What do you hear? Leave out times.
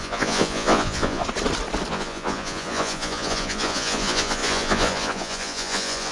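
Mountain bike clattering over a rough trail: a dense, irregular run of knocks and rattles from tyres, chain and frame hitting rocks and roots.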